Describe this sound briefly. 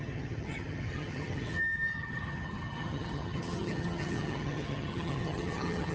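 Busy city street ambience: road traffic running past, with people's voices nearby.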